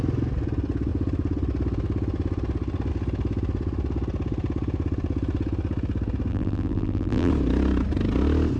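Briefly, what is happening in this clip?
Yamaha dirt bike's engine running under way on a dirt track, heard from the bike itself, its note rising and falling as the throttle is opened and closed.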